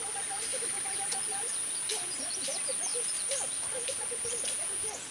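Animal sounds: many short, chirping calls over a steady high-pitched tone, with a sharp click about two seconds in.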